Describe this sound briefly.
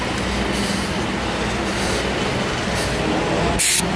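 Steady low engine drone.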